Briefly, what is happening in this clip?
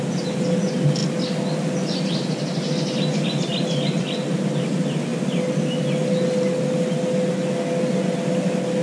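Birds chirping in quick high series over steady outdoor background noise and a faint steady hum.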